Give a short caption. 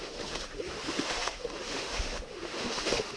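Shallow stream water splashing and sloshing irregularly around a person's legs as he wades along the streambed.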